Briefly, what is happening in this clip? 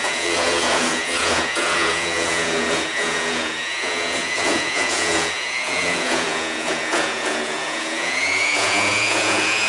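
Electric random orbital sander running with its pad pressed against a plastic car bumper, sanding down the damaged area.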